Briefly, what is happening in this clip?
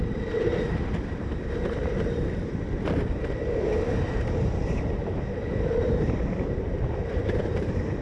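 Electric skateboard riding fast over pavement: steady rumble of the wheels and wind buffeting the microphone, with a thin motor whine above it and an occasional click from bumps in the surface.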